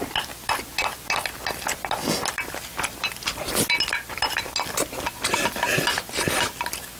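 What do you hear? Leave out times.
Close-miked eating: chewing and mouth smacks making a run of short, irregular clicks, with metal chopsticks clinking against the dishes.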